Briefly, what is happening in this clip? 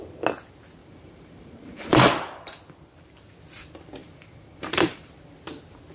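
Hockey stick blade clicking and tapping pucks on a homemade shooting pad.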